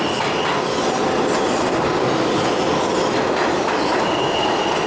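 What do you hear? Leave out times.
Kawasaki R211A subway train running, heard between the cars.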